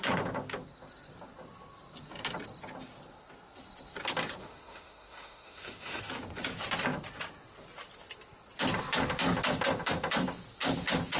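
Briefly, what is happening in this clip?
Bamboo slats knocking and clattering as they are fitted into a bamboo fence.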